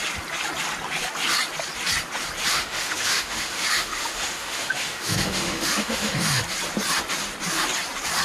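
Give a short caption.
Water splashing and trickling around an elephant being washed down in a shallow stream, with many short scrubbing and splashing strokes.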